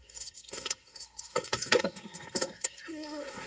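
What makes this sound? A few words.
metal jingling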